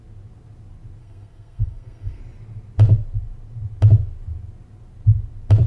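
Three sharp clicks from working a Surface Pro X through Photoshop's export menus, about three, four and five and a half seconds in. Each click carries a dull low thump, and a few fainter thumps sit between them over a faint low hum.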